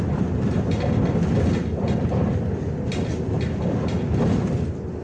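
Inside a 2009 MAZ-105.465 articulated city bus on the move: a steady drone from the engine and drivetrain, with irregular rattles and knocks from the body and fittings over the road.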